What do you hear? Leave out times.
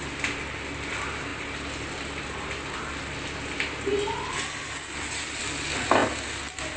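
Onions frying in oil in a metal kadai, sizzling while a ladle stirs and scrapes.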